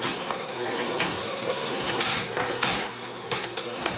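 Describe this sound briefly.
Mechanical power hammer striking a red-hot 3.5-inch round of 1045 steel, flattening it toward a rectangular bar.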